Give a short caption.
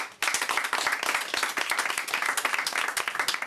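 Audience applauding.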